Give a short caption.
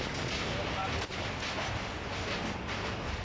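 Passenger train running across a steel truss railway bridge: a steady rumble of the carriage with wheels clattering over the rail joints, heard from an open carriage door.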